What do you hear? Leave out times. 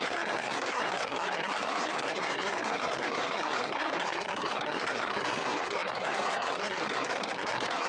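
Regional passenger train running at speed through a tunnel, heard from an open carriage window: a loud, steady rush of wheel-on-rail noise and air.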